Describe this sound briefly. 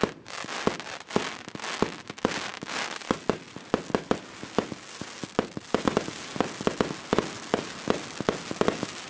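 Transbomber fireworks cake firing a rapid, unbroken series of shots, each launch and burst a sharp bang, with a crackling haze between them.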